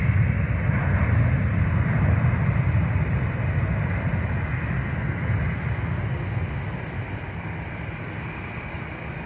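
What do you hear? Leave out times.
Jet airliner's engines at takeoff power during the takeoff roll: continuous rushing engine noise with a steady high whine.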